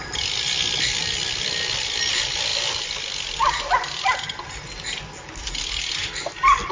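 Bicycle freewheel ticking as the bike coasts along a paved path, over a steady low rumble of tyres and wind. A few short distant calls come about three and a half and six and a half seconds in.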